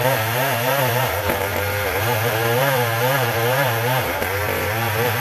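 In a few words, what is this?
chainsaw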